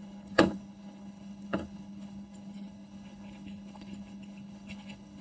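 A fine paintbrush tapping against its paint pot: two sharp taps about a second apart, the first the louder, then a few faint light ticks, over a low steady hum.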